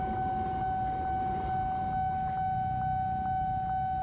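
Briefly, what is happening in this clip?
Railroad level-crossing warning alarm sounding one steady high tone while a passenger train rumbles past.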